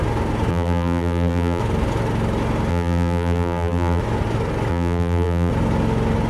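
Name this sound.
sawmill engine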